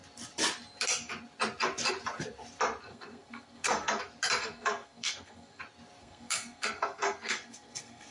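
Irregular metallic clicks and knocks of hand tools being handled at a milling machine, in short clusters, over a faint steady hum.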